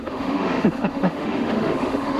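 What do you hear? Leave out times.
10 kW electric pit bike ridden over a rough, muddy woodland trail: steady drivetrain rattle and tyre noise with clattering jolts.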